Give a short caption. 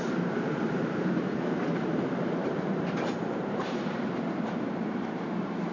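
NJ Transit commuter coaches rolling slowly past close by: a steady rumble of steel wheels on rail.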